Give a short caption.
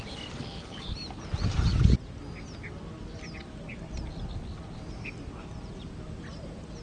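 Outdoor lake ambience with birds calling in short, scattered chirps.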